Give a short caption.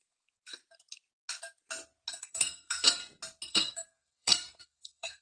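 Metal spoon and fork clinking and scraping against a glass bowl in an irregular run of short, ringing clinks.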